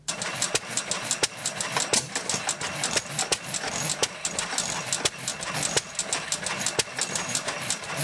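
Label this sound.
stationary engine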